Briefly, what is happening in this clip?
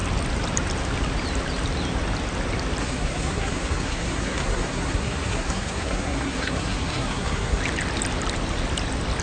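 Shallow rocky stream rushing over boulders in a small cascade: a steady flow with scattered small splashes.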